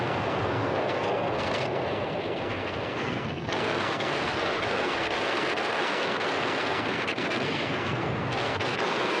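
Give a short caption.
Battle noise: a continuous loud rumble of explosions and gunfire, with a few sharp cracks standing out.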